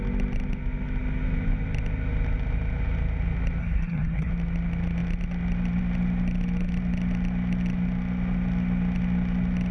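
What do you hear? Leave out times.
BMW F800GS parallel-twin engine running as the bike rides along a dirt road. Wind rumbles on the bike-mounted microphone, and there is some clattering over the rough surface.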